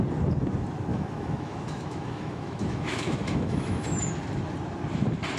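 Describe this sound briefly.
Narrow-gauge diesel locomotive's engine running as it moves off along the track, with several metallic clanks and a brief high squeal from the running gear on the rails.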